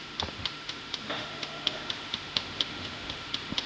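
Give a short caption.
Hand tapping the side of a metal mesh sieve to sift flour.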